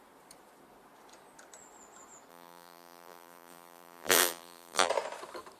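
Allen key clicking and scraping against a Range Rover P38 air suspension compressor housing as the housing grub screw is turned in: faint ticks, then a sharp clack about two-thirds of the way in and rattling scrapes after it.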